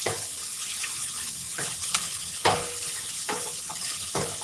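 Chopped garlic and red onion sizzling in hot oil in a non-stick wok, with a steady hiss. A wooden spatula stirring knocks and scrapes against the pan at irregular intervals, a few knocks leaving a short ring from the pan.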